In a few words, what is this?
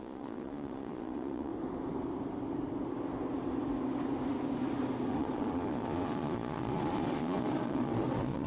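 outboard motor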